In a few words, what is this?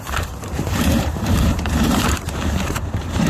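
handling noise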